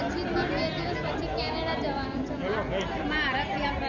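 Voices of several people talking at once, overlapping chatter.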